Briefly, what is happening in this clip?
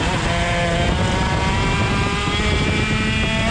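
IAME X30 125cc two-stroke kart engine running at racing speed. Its pitch climbs slowly through long stretches of acceleration and falls back sharply a couple of times as the revs drop.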